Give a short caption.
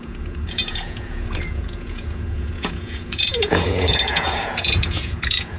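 Scattered clicks and knocks of a scooter's front brake caliper being handled and turned over, metal parts tapping against each other.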